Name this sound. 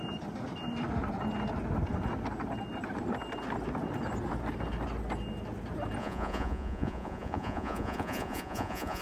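backup alarm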